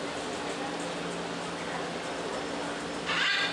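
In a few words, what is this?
macaw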